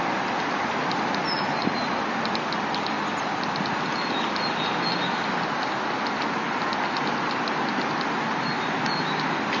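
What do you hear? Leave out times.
Outdoor morning ambience: a steady background hiss of distant road traffic.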